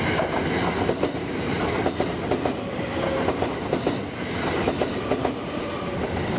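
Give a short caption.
Series 87 Twilight Express Mizukaze diesel-electric hybrid train running past, its wheels clicking over the rail joints.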